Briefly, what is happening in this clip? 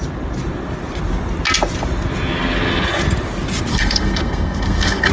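Metal chain of a chain wrench rattling and clinking against a truck's wheel hub and studs.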